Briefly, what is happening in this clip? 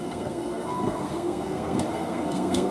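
South Western Railway Class 455-family electric multiple unit moving slowly through the platform and getting steadily louder.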